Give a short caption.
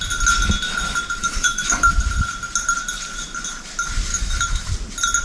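A bell ringing steadily and unbroken.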